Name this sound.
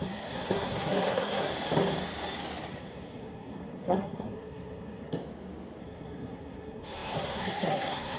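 power drill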